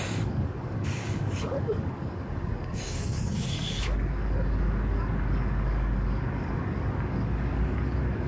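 Steady low outdoor rumble with three short hissing bursts. The longest burst lasts about a second, some three seconds in.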